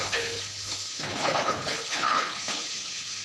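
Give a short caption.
Water spraying from a hose onto a wet concrete floor as it is hosed down, a steady hiss with splashing.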